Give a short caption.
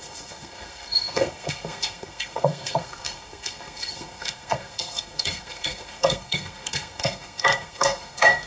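Metal fork clinking and scraping on porcelain plates as zucchini slices are dipped in beaten egg and pressed into breadcrumbs.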